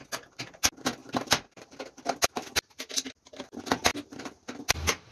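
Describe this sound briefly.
Hand pop-rivet gun setting rivets into thin galvanized sheet-metal body panels: irregular clicking and metallic rattling of the sheet, with a handful of sharp snaps.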